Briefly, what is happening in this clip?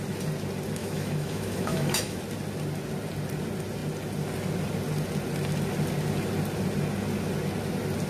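Sliced onions sizzling in hot oil in a frying pan.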